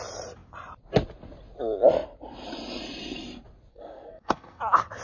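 A plastic sandal smacking down on a head, one sharp slap about half a second in, with breathy laughing and gasps around it and another short sharp crack near the end.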